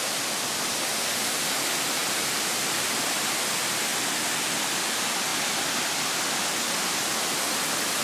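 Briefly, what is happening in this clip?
Steady rushing of a multi-tiered waterfall pouring over rock ledges into pools.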